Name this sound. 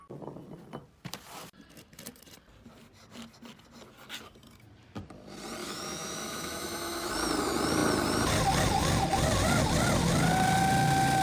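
power tools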